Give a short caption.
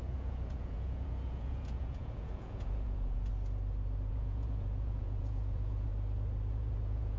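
Inside the cab of a moving MAN TGX 470 truck: a steady low drone from its diesel engine mixed with road noise.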